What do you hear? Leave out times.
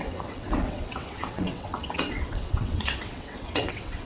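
Spinach and urad dal vadas deep-frying in hot oil in a kadai: soft sizzling and crackling with many small pops, and a few sharper clicks while they are turned over with a perforated slotted spoon.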